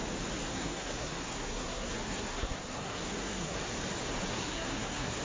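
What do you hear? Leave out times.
Whitewater rapids of the Chatooga River rushing over rocks right beside the microphone, a loud, steady roar of water.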